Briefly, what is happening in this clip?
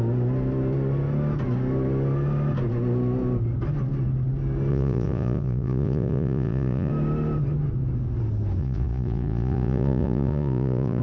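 Renault Clio Rally5's turbocharged four-cylinder engine heard from inside the cabin, driven hard on a rally stage.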